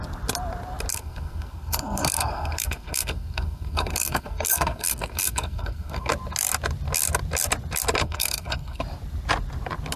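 Screwdriver turning a self-tapping screw into the steering wheel's metal frame: sharp, irregular metal clicks, several a second at times, over a low steady hum.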